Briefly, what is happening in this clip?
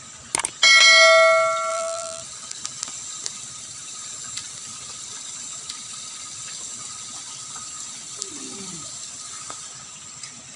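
A thump, two short clicks.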